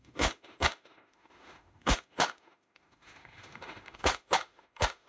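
Eight 9mm pistol shots fired as four quick pairs (double-taps), the first pair about half a second in and the last two pairs close together near the end.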